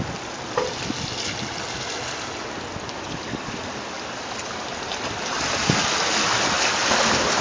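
Bay water sloshing and gurgling in the Wave Organ's pipes and washing against its granite rocks, with a few low knocks. A louder rush of surf swells about five seconds in and fades before the end.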